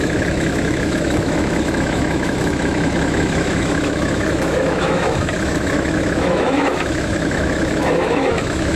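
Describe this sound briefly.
Off-road 4x4 vehicle's engine running steadily under load while working through deep red-clay mud.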